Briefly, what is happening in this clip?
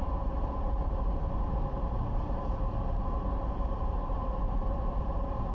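Road and engine noise of a moving car heard from inside the cabin: a steady low rumble with a few steady humming tones that drift slightly in pitch.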